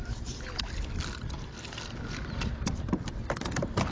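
Wind buffeting the microphone and small waves lapping at a kayak hull, with scattered sharp clicks and knocks throughout.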